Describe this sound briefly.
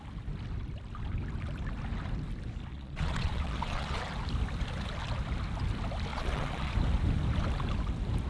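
Wind buffeting the microphone over small waves lapping at a stony shore.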